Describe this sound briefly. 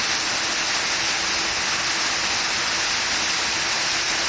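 Foam-jet fountains running: a steady hiss and splash of water columns falling into the pool, with a faint steady hum underneath.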